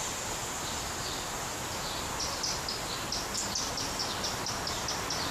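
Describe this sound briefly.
Outdoor ambience with a steady high insect drone.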